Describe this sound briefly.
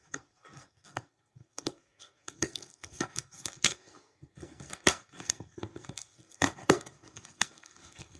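Scissors cutting through packing tape on a cardboard shipping box, with the tape tearing and crinkling against the cardboard: many irregular sharp snips and crackles.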